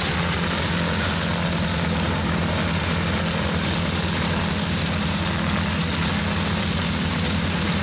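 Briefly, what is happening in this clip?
North American AT-6D trainers' nine-cylinder radial engines running on the ground at low power, a steady loud propeller-engine rumble with a fast low pulsing, mixed with a smaller aerobatic plane's engine.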